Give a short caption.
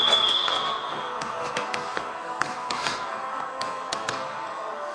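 Volleyball hits and bounces on a wooden gym floor: scattered sharp thuds and slaps that echo in the large hall.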